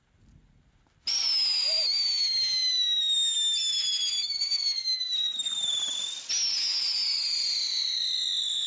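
Three Funke Tornado Wirbel whistling ground spinners going off together, a loud howl of overlapping whistles that starts suddenly about a second in. Each whistle slides down in pitch, and a fresh one starts high again about six seconds in.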